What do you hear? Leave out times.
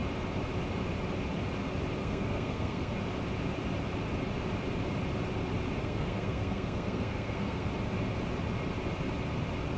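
Steady flight-deck noise of a taxiing Boeing 767-300ER: a low engine hum under a constant airflow hiss.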